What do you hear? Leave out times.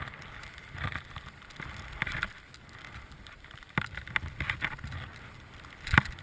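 Skis running through deep powder snow.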